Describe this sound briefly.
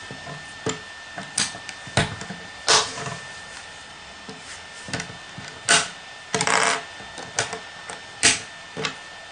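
Plastic K'nex rods and connectors clicking as they are snapped together and set on a wooden table.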